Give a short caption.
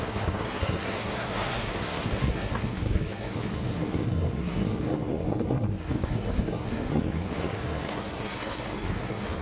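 Wind buffeting the microphone in gusts over the steady wash of ocean surf on a beach.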